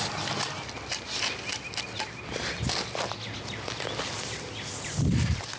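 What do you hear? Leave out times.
Spade digging up plants in a mulch bed: wood mulch and soil crunching and scraping in a string of short clicks.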